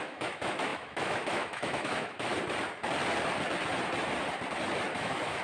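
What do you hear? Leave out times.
A Phoenix 1,000-round firecracker string going off in a loud, rapid, continuous crackle of bangs.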